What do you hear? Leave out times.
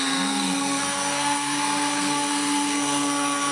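DIY CNC router spindle, a brushless RC airplane motor, running with a steady whine while the router mills a wooden blank.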